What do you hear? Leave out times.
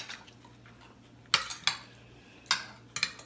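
Metal forks and spoons clinking and scraping on ceramic plates as two people eat.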